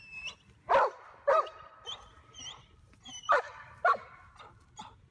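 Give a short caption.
A dog barking.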